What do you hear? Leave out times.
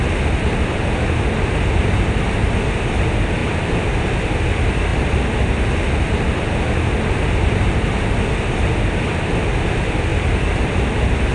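Concrete fountain: heavy streams of water pouring from square concrete outlets and splashing into its pool, a steady, unbroken rush of water.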